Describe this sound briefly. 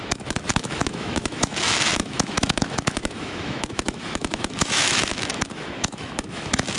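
Consumer aerial fireworks going off in quick succession, a dense run of sharp bangs and pops with several short stretches of hissing crackle.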